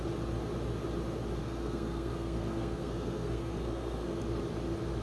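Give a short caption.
Steady machine hum from the rolled-ice-cream cold plate's refrigeration unit running.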